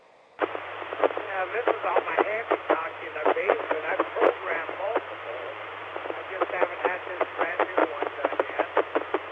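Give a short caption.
An amateur radio operator's voice received over the club's FM repeater, sounding thin and narrow like radio audio, with a faint steady low tone around 100 Hz underneath, the repeater's sub-audible CTCSS tone.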